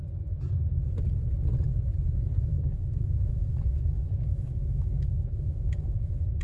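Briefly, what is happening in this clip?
Car driving over cobblestone paving.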